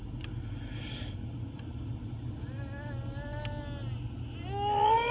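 Domestic cat meowing: one drawn-out meow about two and a half seconds in, then a louder, rising meow near the end, followed by a brief falling cry.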